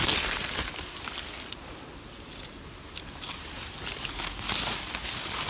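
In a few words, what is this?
leaves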